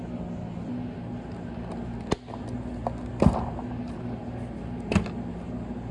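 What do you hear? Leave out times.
Cafe room tone: a steady machine hum with several sharp knocks and clinks.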